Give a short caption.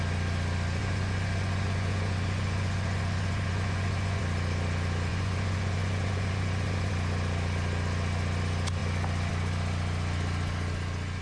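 Toro Wheel Horse 520H garden tractor engine running steadily, just restarted after years of sitting.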